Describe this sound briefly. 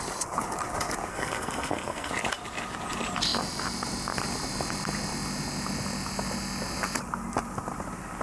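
Outdoor background noise with scattered soft thuds and clicks from a horse trotting on a rubber-chip arena surface, its hoofbeats and tack.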